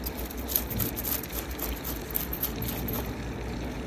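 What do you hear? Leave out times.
Kitchen knife scraping the scales off a small whole fish on a wooden board.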